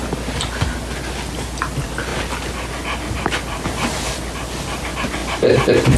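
Two dogs, a West Highland white terrier and an Australian shepherd, play-fighting: mostly faint scuffling, then a short cluster of dog vocal sounds near the end.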